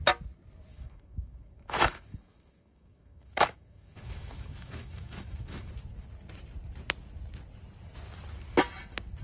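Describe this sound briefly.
Campfire embers being poked and stirred with a stick, with a few sharp knocks and crackles.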